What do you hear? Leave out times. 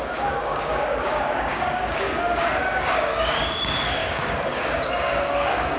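A volleyball being bounced and struck during a rally, heard as repeated sharp smacks.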